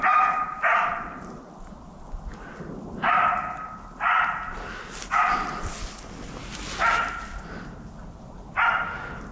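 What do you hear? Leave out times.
A Wachtelhund (German spaniel) barking in the distance, eight barks in uneven groups that echo through the forest, typical of the dog giving tongue (los) on game it has found.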